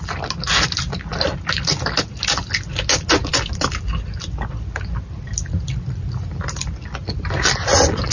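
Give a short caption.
Close-miked eating sounds of two people eating tilapia in coconut milk and rice by hand: chewing, lip smacks and sucking on fingers and fish bones, with irregular sharp wet clicks.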